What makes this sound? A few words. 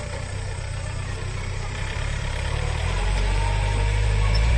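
tractor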